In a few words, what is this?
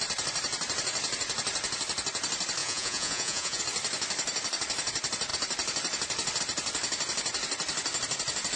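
demolition hammer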